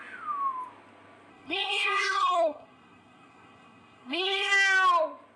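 A domestic cat meowing twice, two long, loud drawn-out meows a couple of seconds apart. A short rising-and-falling whistle comes first.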